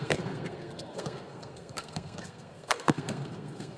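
Badminton rackets striking a shuttlecock in a fast doubles rally: a sharp crack right at the start as a jump smash is hit, then four more sharp hits over the next three seconds, two in quick succession near the end.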